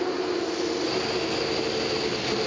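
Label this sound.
race car engine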